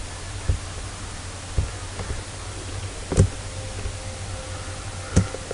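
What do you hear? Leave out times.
Irregular computer mouse clicks and a few keyboard key presses, a few dozen spread unevenly, over a steady low hum.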